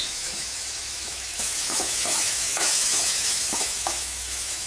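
Chopped onion and tomato sizzling in hot oil in an aluminium kadai, being stirred with a slotted steel ladle that scrapes and taps against the pan several times. The sizzle grows louder about one and a half seconds in as the tomato is spread through the oil.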